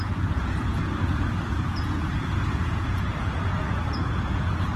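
Steady low rumble of outdoor background noise, with a few faint high chirps about two seconds apart.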